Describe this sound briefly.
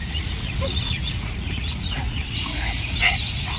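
Dogs play-fighting, with scattered yips and whines and the clinking of metal tether chains.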